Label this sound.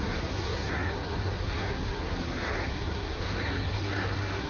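crow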